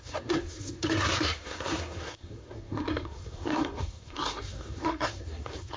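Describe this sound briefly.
Hands squeezing and crushing fresh blocks of gym chalk packed in cornstarch: a dense, irregular crunching and crackling as the chalk crumbles, mixed with the squeak of compressed cornstarch.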